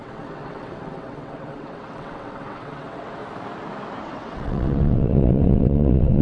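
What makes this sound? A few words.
car engine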